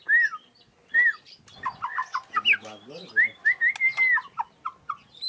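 White-rumped shama singing: a varied run of clear whistled notes, with arched slurs, quick series of short notes and one long held whistle about four seconds in. Near the end, rapid high repeated notes begin.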